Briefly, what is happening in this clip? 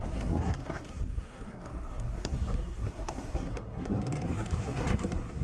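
Wind buffeting a helmet camera's microphone as a mountain bike descends a dirt trail, with the tyres rolling over the dirt and frequent knocks and rattles from the bike over bumps.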